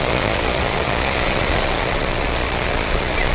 石城服務區, 宜蘭縣頭城鎮 - On the coast
On the coast, Sound of the waves, Birdsong, Traffic Sound, Very hot weather
Sony PCM D50+ Soundman OKM II